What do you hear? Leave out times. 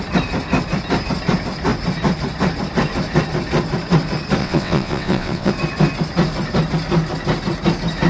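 The exhaust of a 150 HP J.I. Case steam traction engine chuffing in a rapid, even beat as it works under heavy load, pulling four steam engines uphill.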